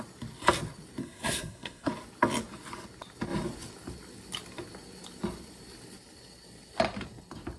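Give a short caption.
Kitchen knife slicing a firm vegetable into strips on a wooden cutting board: a series of sharp chops at an uneven pace, each one the blade going through and knocking the wood, with short pauses between them.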